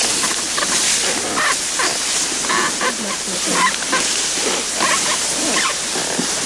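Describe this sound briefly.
Tall grass and brush rustling and crackling as a riding elephant pushes through it, with many small snaps and swishes.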